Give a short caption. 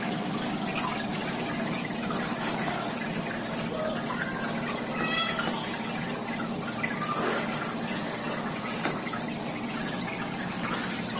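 Aquarium filter water trickling and splashing into the tank over a steady low hum.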